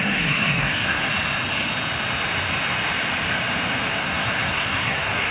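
Steady mechanical drone with a faint, high, steady whine running through it.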